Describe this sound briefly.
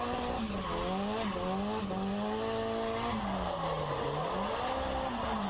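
Drift car's engine held high in the rev range, its pitch swinging up and down again and again as the throttle is worked through the slides, with tyres squealing, heard from inside the cabin.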